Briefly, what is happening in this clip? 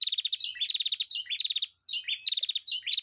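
Female prinia (prenjak betina) calling in a long run of fast, dry trilled notes, repeated almost without pause.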